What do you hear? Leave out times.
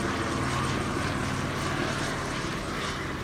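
Helicopter circling overhead.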